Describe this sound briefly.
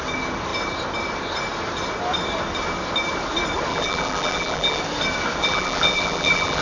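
Danish class F 0-6-0T steam tank locomotive No. 656 running slowly into the station with its coaches.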